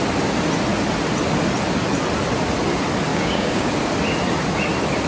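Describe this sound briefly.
Steady rush of a shallow river running over rocks.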